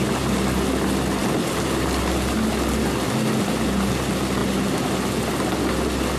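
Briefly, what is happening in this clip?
Steady rain pattering on a vehicle window, with a low rumble underneath that drops out now and then.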